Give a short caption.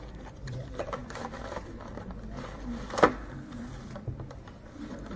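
Cardboard and clear plastic packaging being handled: the plastic tray scraping and rustling as it slides out of its cardboard sleeve.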